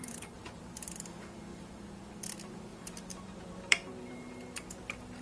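Hand ratchet wrench clicking in short runs as a water pump bolt is turned down, with single sharp metal clicks near the end, the loudest about four seconds in.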